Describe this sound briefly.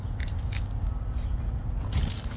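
Biting into a bacon cheeseburger with lettuce and chewing it, with a few short crisp crunches over a steady low rumble.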